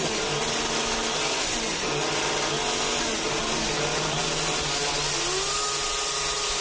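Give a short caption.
The electric motor of an 11 kg GSH 11E-type demolition breaker running on a bench test after a new armature and carbon brushes, with a steady whine.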